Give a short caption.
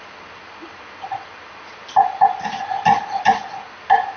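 Chef's knife chopping fresh parsley on a wooden cutting board.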